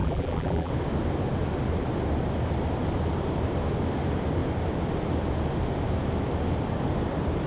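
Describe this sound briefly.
Steady rush of river water pouring over a lock and dam, an even noise that does not change.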